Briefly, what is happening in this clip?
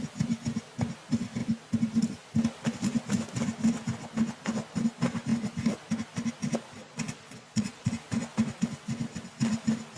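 A thin brush stroked rapidly across a microphone's mesh grille, heard right at the microphone.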